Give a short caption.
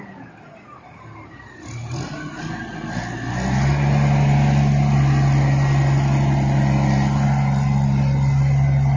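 Kalmar reach stacker's diesel engine running while its boom holds a heavy machine.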